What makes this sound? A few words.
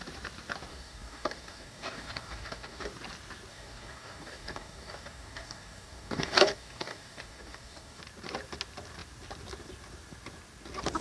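chickens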